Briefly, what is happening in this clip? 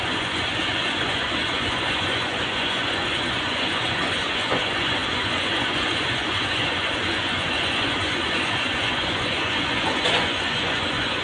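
Cord braiding machines running with a steady mechanical clatter.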